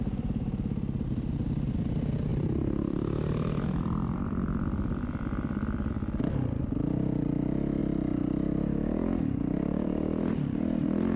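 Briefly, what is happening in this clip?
Dirt bike engine running under load while riding a rough trail, the revs rising and falling with the throttle.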